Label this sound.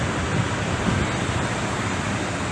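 reversing alarm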